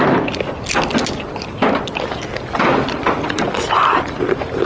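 Goats crunching and chewing food taken from a hand, close up: irregular crisp crunches and rustles.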